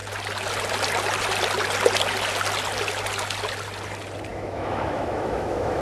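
Fountain water splashing and trickling over a low steady hum. About four and a half seconds in, the splashing gives way to a quieter, lower rush.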